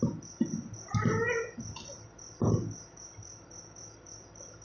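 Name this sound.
cricket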